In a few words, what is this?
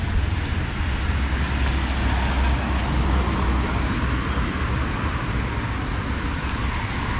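road traffic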